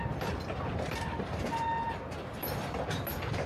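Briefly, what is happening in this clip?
Narrow-gauge passenger train rolling past: steel wheels click and clatter over rail joints with a low rumble, and there are a few brief squeals from wheel flanges.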